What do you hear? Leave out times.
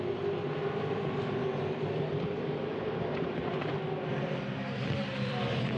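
Several V8 Supercars' 5-litre V8 racing engines running hard as the cars pass in close company. The engine notes rise and fall through gear changes.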